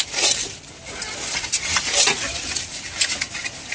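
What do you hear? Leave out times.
Dry sal leaves crackling and rustling in irregular clicks as they are handled and pressed in a small leaf-bowl (dona) making press.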